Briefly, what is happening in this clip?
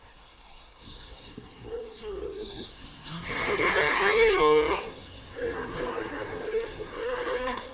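Several cows mooing, about a dozen long calls one after another, some overlapping, each rising and falling in pitch.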